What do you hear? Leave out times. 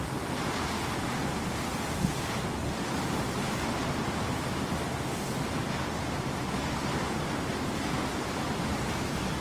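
Wind and sea water rushing past a moving Hurtigruten coastal ship, with wind on the microphone.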